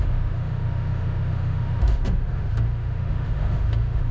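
Massey Ferguson tractor's diesel engine running steadily under load, heard inside the cab while towing a trailer, with a few sharp knocks, the loudest about two seconds in.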